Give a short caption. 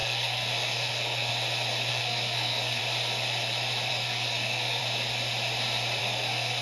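Maxtor MaXLine Plus II 7200 RPM hard drive spinning at speed: a steady hum with an even hiss above it, and no seek clicks.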